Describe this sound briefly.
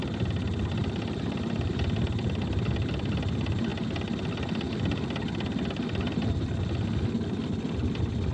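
Small Mercury tiller outboard motor running steadily at low trolling speed, a continuous low hum.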